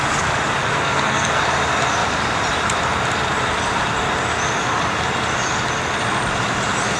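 Steady outdoor background rumble and hiss with a low hum underneath, constant throughout with no distinct events.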